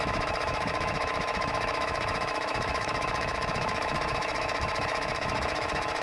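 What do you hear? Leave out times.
Metal lathe running steadily, its tool taking a light facing cut across a spinning bronze workpiece, with the scrape of the cut and the rattle of chips over the machine's hum.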